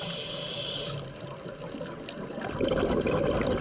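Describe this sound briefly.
Scuba diver breathing underwater through a regulator: a short hiss from the demand valve on each inhale.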